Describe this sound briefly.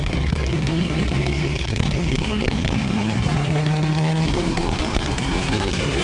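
Motorcycle engine running steadily.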